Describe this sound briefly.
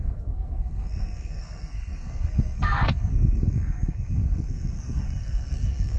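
Wind buffeting the microphone in gusts, over the faint, high, steady whine of a radio-controlled model Cessna's motor flying overhead. A few short knocks break through.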